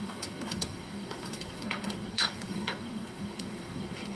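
Small hard clicks and clinks of plastic and metal RC parts and connectors being handled and set down on a tabletop: a handful of separate clicks, the loudest about two seconds in, over a faint steady hum.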